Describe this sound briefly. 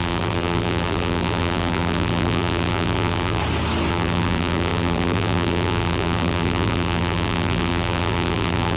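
A Bristol Hercules 14-cylinder sleeve-valve radial engine running on a ground run, turning its propeller. It is loud and steady.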